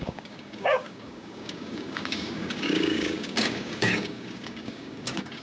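Strong wind rushing over the microphone, broken by several sharp knocks and clatters as espresso equipment is handled.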